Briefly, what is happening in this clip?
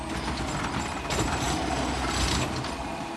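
Diesel Autocar ACX garbage truck with a McNeilus ZR automated side-loader running and revving to drive the hydraulic arm.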